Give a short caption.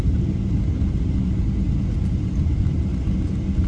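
Airliner cabin noise as the plane rolls along the ground.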